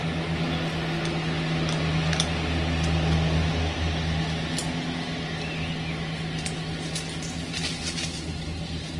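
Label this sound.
motor hum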